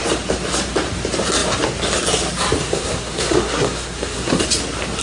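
Cardboard keyboard box being opened and handled: irregular scrapes, rustles and light taps of the cardboard.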